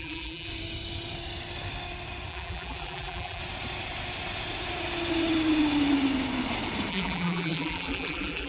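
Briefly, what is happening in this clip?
Homebuilt electric motorbike's motor whining as it pulls away.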